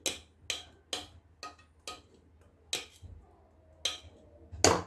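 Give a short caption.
Wire whisk knocking and scraping against a glass mixing bowl while cake batter is cleared out of it.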